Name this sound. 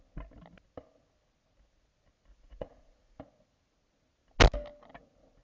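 shotgun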